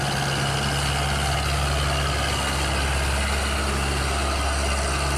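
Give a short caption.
Boat engines running steadily.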